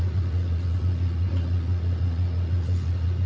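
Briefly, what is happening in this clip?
Steady low hum of a running kitchen appliance.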